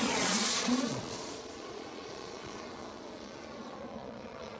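Large-scale radio-controlled Gee Bee R3 model plane's engine passing by, loud for about the first second with its note falling. It then fades away into a steady low background noise.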